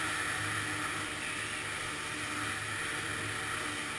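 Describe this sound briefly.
Honda ATC 250R three-wheeler's two-stroke single-cylinder engine running steadily under way.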